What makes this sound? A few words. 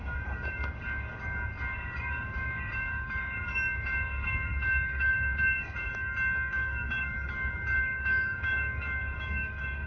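crossing bell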